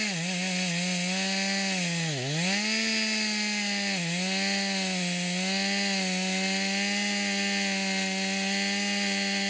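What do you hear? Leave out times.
Two-stroke chainsaw running at high revs, cutting into wood.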